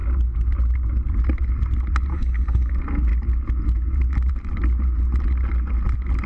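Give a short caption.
Mountain bike riding fast over a dirt forest trail: a steady low rumble of wind buffeting the microphone, with frequent small rattles and knocks as the bike bounces over bumps.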